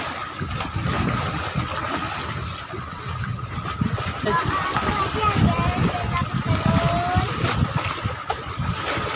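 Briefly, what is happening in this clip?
Small sea waves splashing and sloshing against the shore, in a continuous wash with irregular surges.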